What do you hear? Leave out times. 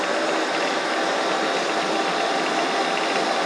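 Monarch metal lathe running with no cutting load, its spindle and gearing giving a steady, even mechanical hum with a faint whine.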